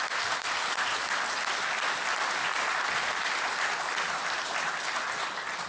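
Audience applauding, a dense patter of many hands, with a few sharper single claps standing out in the first second.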